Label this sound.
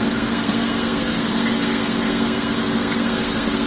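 lathe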